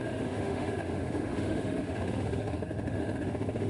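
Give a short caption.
Engine of a vintage 1970 Hustler 6x6 ATV running steadily, its pitch stepping up and down several times as the throttle changes.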